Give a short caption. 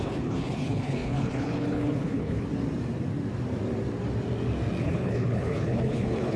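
A field of modified race cars running laps of a short oval, their engines passing continuously, each engine note rising and falling in pitch as the cars come by and move away.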